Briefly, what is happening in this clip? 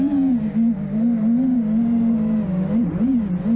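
Brushless motors and propellers of a 5-inch FPV quadcopter (Brother Hobby Returner R6 2306 2450kv motors) whining in flight, heard from onboard, the pitch wavering up and down continuously as the throttle is worked.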